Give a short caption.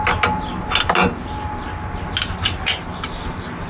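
Metal clicks and clinks of a socket wrench and spark-plug socket being handled and fitted while a new spark plug goes into a small two-stroke leaf blower engine.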